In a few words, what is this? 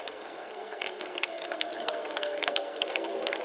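handling items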